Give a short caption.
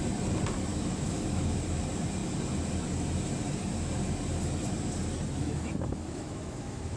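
Steady road and engine rumble heard from inside a moving vehicle, with wind noise on the microphone.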